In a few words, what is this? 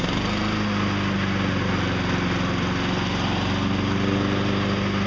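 lawn mower engine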